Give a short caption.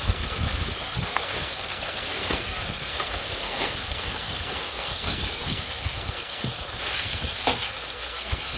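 Onions and curry masala sizzling steadily in hot oil in a metal wok, the masala being fried down for a curry. A spatula stirs and scrapes against the pan, giving occasional short clicks.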